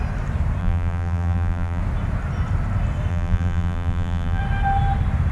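Outdoor ambience: a steady low rumble with faint high chirps, and a short clear note near the end.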